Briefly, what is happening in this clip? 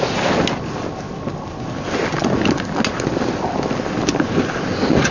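Rustling and crunching of a person handling gear while kneeling in snow: fabric and pack rustling in swells.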